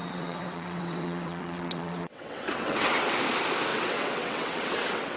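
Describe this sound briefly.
Steady street traffic hum with an engine's drone.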